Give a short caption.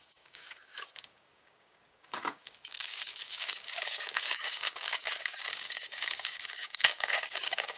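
A clear cellophane wrapper on a pack of trading cards, crinkled and torn open by hand.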